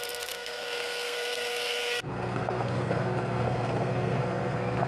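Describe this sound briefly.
Steady kitchen-appliance hum made of several steady tones whose pitch shifts a few times, under bagels simmering in a pot of water.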